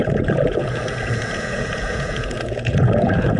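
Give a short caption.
Scuba breathing heard underwater through the regulator, about four breaths.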